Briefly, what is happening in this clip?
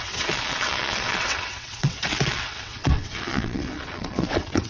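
Soaked, soapy sponges squeezed by hand over and over, squelching and crackling with suds, with a few sharp taps in between.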